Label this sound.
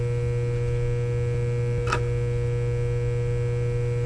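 electrical hum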